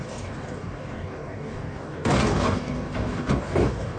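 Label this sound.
car crushing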